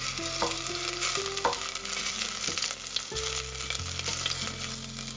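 Chopped onion and a sprig of rosemary sizzling in olive oil in a stainless steel pot, with a steady crackling hiss as a wooden spatula stirs them. The onion is being sautéed until golden, the soffritto stage of a soup.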